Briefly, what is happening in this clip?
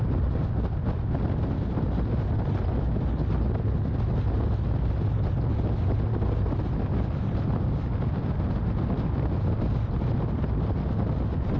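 Steady wind rumble on the microphone of a camera mounted on the bonnet of a car driving at speed, with the car's road and engine noise beneath it.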